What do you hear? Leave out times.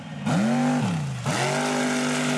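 Mega truck engines at full race pace, revving hard and falling off again and again as the trucks accelerate and lift.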